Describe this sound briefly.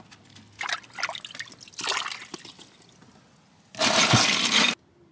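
Water sloshing and splashing as a hand rinses crawfish in a bucket of water.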